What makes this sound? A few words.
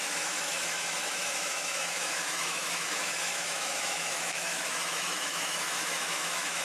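heat gun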